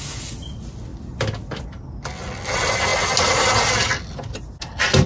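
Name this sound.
power driver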